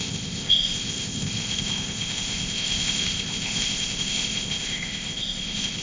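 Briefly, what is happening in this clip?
Bacon strips sizzling in a frying pan, a steady hiss, with a few sharp clicks of a fork against the pan as the strips are turned.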